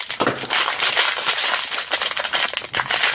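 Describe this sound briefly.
Crinkly toy blind-bag packaging being torn open and handled, a dense, continuous crackling.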